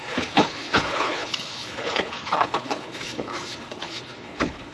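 Handling noises: a run of sharp clicks and knocks with rustling in between, the sharpest knock near the end.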